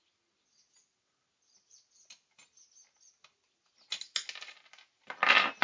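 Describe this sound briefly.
Sharp metal clicks and clinks of an 8 mm wrench loosening the bolts that hold the inner bucking spike on a Stihl MS 462 chainsaw.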